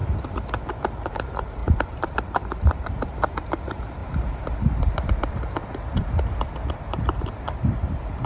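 Beaver chewing leaves and a green stem held in its front paws: quick, irregular, crisp crunching clicks, several a second, with a few heavier thumps.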